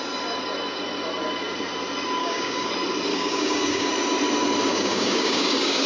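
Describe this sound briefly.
Adelaide Metro 3000/3100 class hybrid railcar moving off and passing close by. Several steady whining tones from its drive sit over running-gear and wheel noise, growing louder as the cars go past.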